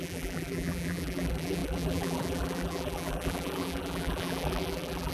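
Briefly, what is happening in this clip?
Small ocean waves breaking and washing up a sandy beach in a steady hiss, with wind rumbling on the microphone.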